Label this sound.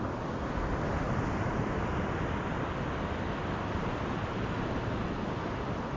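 car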